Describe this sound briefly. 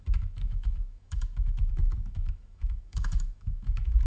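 Typing on a computer keyboard.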